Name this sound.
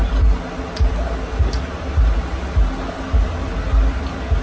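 child voice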